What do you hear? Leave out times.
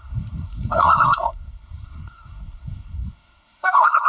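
Common loon calling.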